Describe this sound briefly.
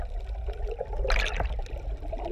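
Muffled rush and bubbling of water moving around a camera held underwater, with a few sharp clicks.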